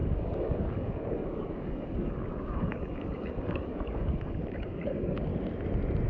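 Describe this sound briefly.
Wind buffeting the microphone over water sloshing around a person wading in the shallows, with a few faint clicks.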